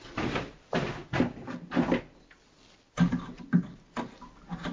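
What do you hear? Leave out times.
Irregular wooden knocks and clunks as bar clamps and a board are handled and set in place on a solid walnut sideboard carcass.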